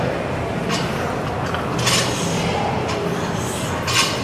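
Loaded barbell clinking and rattling with each hang power snatch, a short sharp burst about every two seconds, over a steady low hum.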